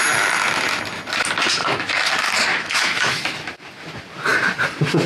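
Plastic packaging crinkling and crackling under a person's hands, with many small clicks, pausing briefly about three and a half seconds in.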